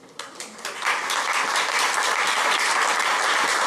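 A few scattered claps, then an audience breaks into steady applause about a second in.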